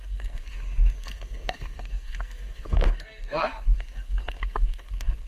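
Low rumble with several sharp knocks and clatter, the loudest about three seconds in; faint distant voices call out just after it.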